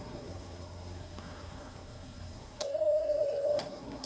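Icom IC-7300 transceiver's CW sidetone: a single steady beep about one second long near the end, with a click as it starts and stops, as the radio is keyed to transmit for an SWR reading on 6 meters. Faint low hum before it.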